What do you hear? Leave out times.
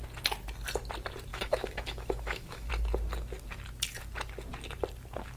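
Close-miked chewing and crunching of crispy fried food: many short sharp crunches and bites in an uneven run.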